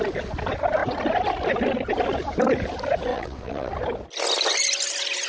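Water running out of a plastic pipe and splashing into a muddy drain, with a faint crowd murmur. Near the end the sound cuts abruptly to a thin hiss with a faint steady tone.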